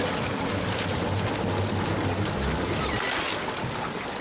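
1/10-scale Traxxas TRX-4 RC crawler driving over rough ground, with a steady rustle of tyres and drivetrain and a single sharp knock about three seconds in.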